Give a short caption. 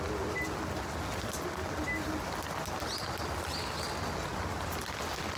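A waffle eaten from its paper wrapper: scattered crinkles of the paper and crisp bites over steady outdoor background noise.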